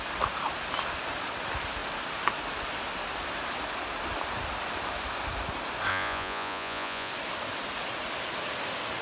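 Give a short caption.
Steady rushing of a shallow river running over rocks.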